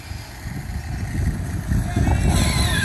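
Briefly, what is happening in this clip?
Brushless electric motor of a radio-controlled monster truck whining.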